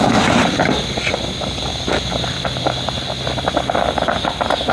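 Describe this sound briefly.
Milk with fine vermicelli boiling in an aluminium pot, bubbles popping in quick, irregular little pops.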